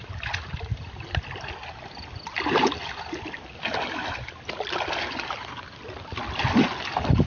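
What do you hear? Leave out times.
River water splashing and sloshing in irregular bursts as a person wades and swims through it, pushing a dead branch along, with a few low bumps.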